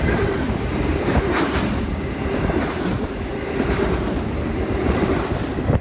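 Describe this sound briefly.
Double-stack intermodal container freight train passing close by at speed: a continuous rumble of the cars rolling.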